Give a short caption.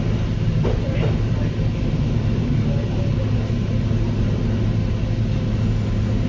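Diesel railcar (JR Central KiHa 11) running along the line, heard from inside: a steady engine drone and wheel rumble.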